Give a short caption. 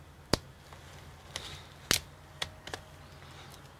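Sharp plastic clicks and light taps as a laptop battery is plugged into its connector and set down into the chassis.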